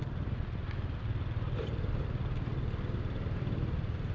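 Motorcycle riding along a city street: a steady low rumble of engine and road noise.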